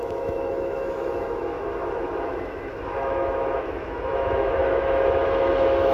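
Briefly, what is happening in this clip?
Amtrak passenger train's air horn sounding a chord in three blasts, long, short and long, for the grade crossing as the train approaches at about 110 mph.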